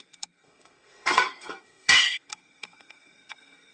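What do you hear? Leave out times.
Lincoln Electric 210 MP welder's gun laying short tack welds on steel square tube.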